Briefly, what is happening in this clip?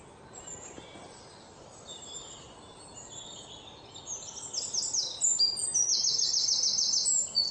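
Birds chirping.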